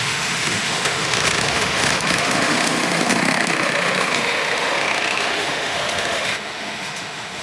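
N gauge model train running along the track, a rattling whirr of motor and wheels with many small clicks over the rail joints and points. The noise cuts off suddenly about six and a half seconds in, as the train derails and stalls.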